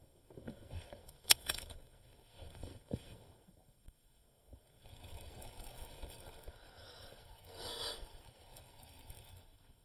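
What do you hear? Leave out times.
Handling noise of a baitcasting rod and reel: scattered clicks and rubbing.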